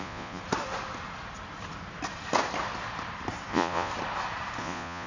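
Tennis rally on an indoor court: sharp racket hits and ball bounces every second or so, the loudest about two and a half and three and a half seconds in, echoing under an air-supported dome.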